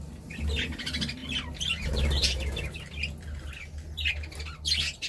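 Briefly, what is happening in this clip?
A flock of budgerigars chirping and warbling together in a steady, busy chatter of short, quick calls with frequent sharp clicks.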